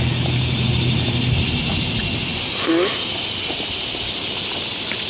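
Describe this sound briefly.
Steady, faint, high-pitched insect chorus across a summer field.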